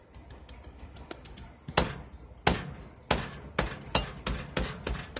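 A series of sharp knocks and clinks of kitchenware, faint at first and then loud from about one and a half seconds in, at roughly three a second.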